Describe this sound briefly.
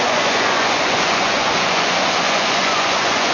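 Ocean surf breaking and washing up the beach: a loud, steady hiss of moving water.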